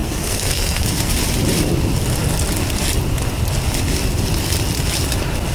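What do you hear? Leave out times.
Dry grass tinder bundle rustling and crackling as it is folded and pressed in the hands, with many fine ticks: wrapping an ember into the bundle for a flint-and-steel fire.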